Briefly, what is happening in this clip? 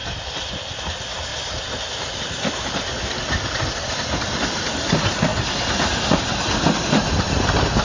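Two narrow-gauge George England saddle-tank steam locomotives, Prince and Palmerston, bring a passenger train slowly in, with steam hissing and wheels clicking over the rail joints. The sound grows steadily louder as the engines come close and pass.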